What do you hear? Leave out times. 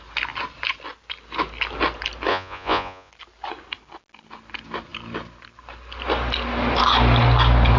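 Close-up chewing and crunching of a mouthful of squid salad with raw green vegetables.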